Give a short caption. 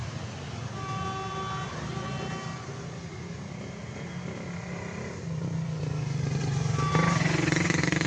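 Steady city road traffic, cars and motorcycles running past.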